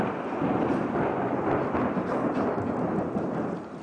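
A loud rumble of thunder that starts suddenly and dies away over about three and a half seconds.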